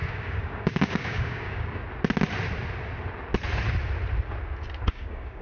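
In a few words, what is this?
fireworks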